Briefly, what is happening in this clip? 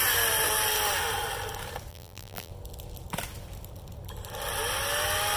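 Atlas 40V cordless electric chainsaw cutting through a conifer's trunk and limbs. Its motor whine rises and falls in pitch as it revs up in thicker wood, where the battery senses the load and gives it more power.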